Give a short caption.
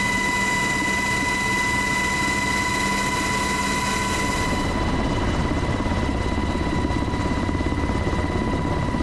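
Helicopter turbine engine and rotor running.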